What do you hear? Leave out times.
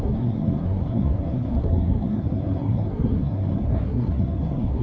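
Steady low hum and rumble of room background noise, unchanging throughout.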